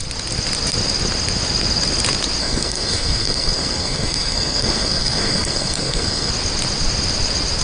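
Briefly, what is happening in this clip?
Steady, high-pitched chorus of night insects trilling without a break, with a few sharp snaps of wood from the campfire.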